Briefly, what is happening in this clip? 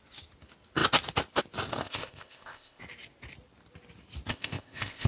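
A piece of coarse P40 sanding belt rubbed by hand along the rusty steel blade of an M95 bayonet to scour off the rust, in a series of uneven scraping strokes with short pauses.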